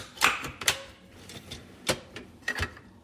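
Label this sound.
clicking objects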